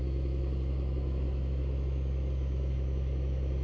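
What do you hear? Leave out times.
Caterpillar diesel engine of a snowplow truck running steadily under load as the truck drives, a deep even drone with road and wind noise.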